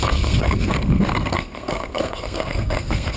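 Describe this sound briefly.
Mountain bike rolling off asphalt onto a rocky dirt trail: the tyres crunch over loose stones and the bike rattles with dense irregular clicks.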